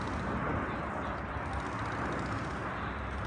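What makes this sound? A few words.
jet aircraft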